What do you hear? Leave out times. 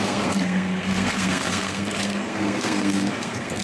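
Shark upright vacuum cleaner running over a shag rug.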